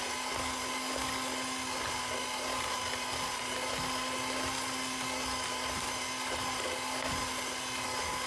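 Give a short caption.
Electric hand mixer running steadily at one constant pitch, its spiral hooks working butter, flour and sugar into streusel crumbs in a plastic bowl.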